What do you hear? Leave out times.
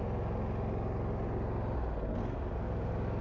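Husqvarna YTA22V46 lawn tractor's 22-horsepower V-twin engine running steadily at idle.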